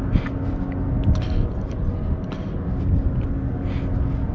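Steady low outdoor rumble with a faint continuous hum and a few soft scattered ticks.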